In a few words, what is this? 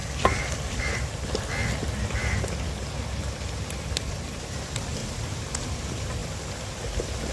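cooking pot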